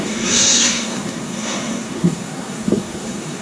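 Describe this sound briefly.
Thunderclap v3 M 3x3 speedcube being turned fast: rapid runs of clattering layer turns in bursts, broken by short pauses.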